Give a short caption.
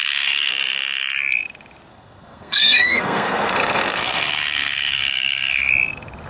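Dolphin calls.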